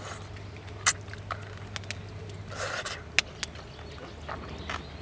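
Eating noodles with metal chopsticks from a bowl: a short slurp about two and a half seconds in and a few sharp clicks of the chopsticks against the bowl, over a steady low hum.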